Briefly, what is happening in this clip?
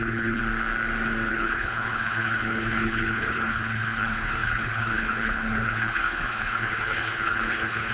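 Radio-controlled Mitsubishi A6M Zero model's motor and propeller at full throttle for takeoff and climb, picked up from under the wing with air rushing past the microphone.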